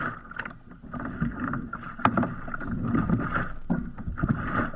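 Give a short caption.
Small sea waves lapping and slapping against the hull of a kayak floating at rest, in an uneven run of splashes.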